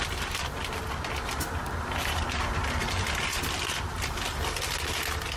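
Clear plastic sleeve and paper sticker sheets crinkling and rustling as they are handled and slid together, in quick irregular crackles that come thickest about halfway through and again near the end.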